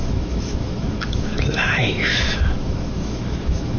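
A soft, breathy whisper about two seconds in, with a small tap just before it, over a low steady hum.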